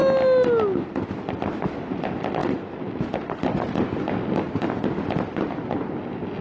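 Many fireworks going off at once in several places: a dense run of sharp bangs and crackles, several a second. A brief held high tone sounds over the first second.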